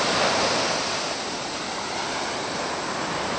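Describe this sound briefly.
Sea surf: waves breaking on the shore.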